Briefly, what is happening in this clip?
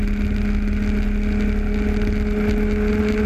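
Rotax Junior Max kart's 125cc two-stroke engine at full throttle down a straight, its pitch creeping up.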